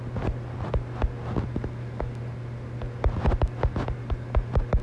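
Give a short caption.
Typing on a phone's on-screen keyboard.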